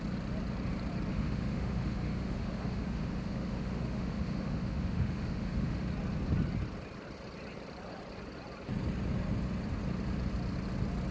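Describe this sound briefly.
Diesel engines of parked fire engines idling with a steady low hum.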